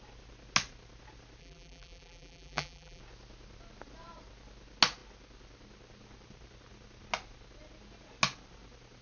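Five sharp clicks at uneven gaps of about one to two seconds from the incandescent-ballasted F4T5 blacklight fluorescent circuit, over a faint steady mains hum.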